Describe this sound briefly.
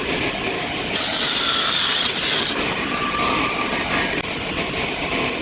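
Sliding table saw running.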